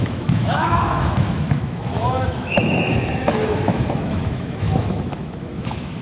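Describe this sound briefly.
Echoing gym ambience: background chatter of voices, frequent knocks and thuds of balls bouncing on the hardwood floor, and several short high sneaker squeaks on the wood.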